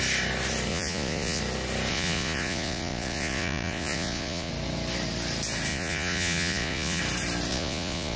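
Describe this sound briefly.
Two-stroke 328-type backpack brush cutter running at high speed with a long metal blade cutting through grass and weeds; the engine pitch wavers up and down as the blade takes the load.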